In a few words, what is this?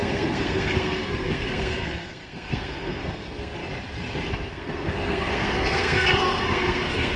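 passenger train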